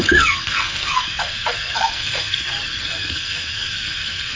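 Newborn puppy whimpering: a run of short squeaks, each falling in pitch, fading out after about two seconds. A few soft thumps come at the very start.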